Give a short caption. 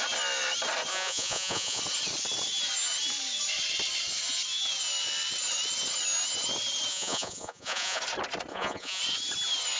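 Handheld electric router trimming the fibreglass-skinned edge of a foam-core panel.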